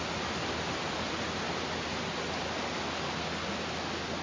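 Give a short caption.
Steady outdoor background noise, an even hiss with no distinct events, with a faint low steady hum beneath it.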